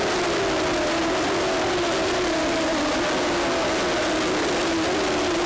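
Super 6000 GR Supra stock cars' V8 engines running on track, one engine note falling slowly in pitch, with a loud even hiss across it.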